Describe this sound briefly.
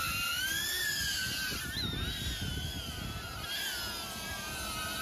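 DJI Avata FPV drone's ducted propellers whining in flight, the pitch wavering up and down as it manoeuvres.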